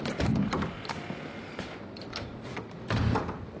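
A door being unlocked and opened by its knob and deadbolt: a run of metal clicks and rattles, with two heavier thumps about half a second in and just after three seconds.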